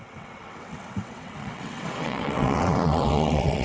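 A four-cylinder 1992 Toyota pickup driving past on a gravel road: its engine and tyre noise grow louder, peak about three quarters of the way in, and begin to fade as it passes.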